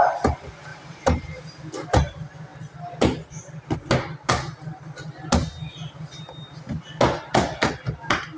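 About fifteen sharp knocks at irregular intervals, several in quick succession near the end: a Subaru XV's interior door trim panel being struck by hand to snap its plastic retaining clips back into the door.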